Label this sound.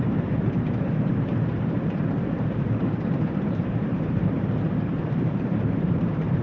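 background noise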